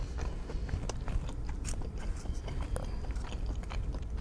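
A bite into avocado toast on whole-grain bread, then chewing close to a clip-on microphone: many small crisp clicks and crunches.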